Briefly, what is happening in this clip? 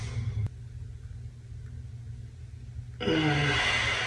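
A man breathing out.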